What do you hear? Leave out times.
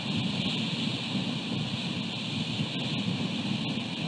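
Wind buffeting an outdoor camera microphone: a steady, rough rumble with a constant hiss above it.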